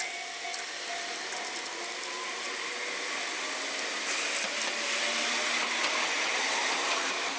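Enoshima Electric Railway type 300 train passing close by: steady mechanical noise of its wheels running on the rails, growing louder about three and a half seconds in.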